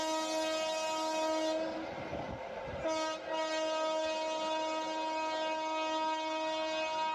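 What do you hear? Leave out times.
Horn of an Indian Railways WAP-7 electric locomotive sounding in long, steady blasts of several tones together.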